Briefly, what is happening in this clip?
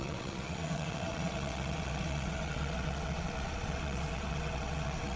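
Diesel engine of an International truck running, heard from inside the cab.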